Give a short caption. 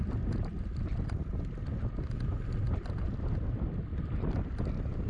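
Wind buffeting the microphone of a camera carried on a mountain bike ridden at race speed, a loud steady rumble. Scattered knocks and rattles come from the bike over rough ground.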